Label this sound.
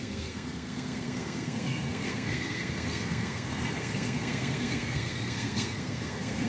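freight train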